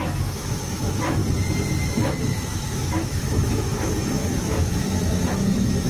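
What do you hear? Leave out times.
Steam locomotive under way, heard from its footplate.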